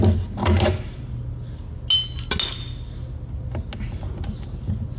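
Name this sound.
metal clinks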